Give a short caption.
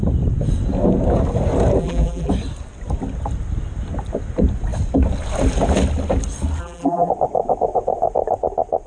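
Water sloshing and splashing against a plastic kayak hull, with knocks, as rope and a derelict lobster trap are hauled aboard.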